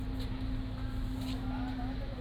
白沙尾觀光港, Hsiao Liouciou Island - In the next port
In the next port
Liuqiu Township, 觀光港路